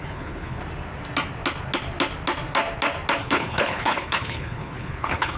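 Hammer blows on a screwdriver used as a drift inside a Honda City steering rack housing, tapping out the worn rack bushing. About fourteen quick metallic strikes, four or five a second, start a little over half a second in, and two more follow near the end.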